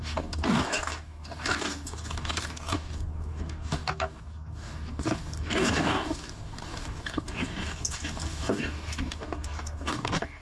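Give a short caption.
A ceiling fan being taken apart by hand: frequent clinks, clicks and knocks of its metal parts and wooden blades against the motor housing, over a steady low hum.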